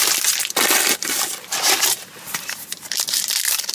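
Trading-card pack wrapper crinkling and tearing as it is handled and opened, in irregular crackly bursts.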